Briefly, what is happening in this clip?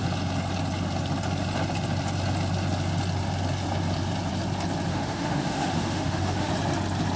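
Kubota DC-68G rice combine harvester running steadily while cutting and threshing rice, its diesel engine holding a constant low hum under the machinery noise.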